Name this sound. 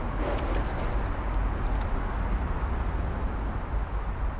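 insects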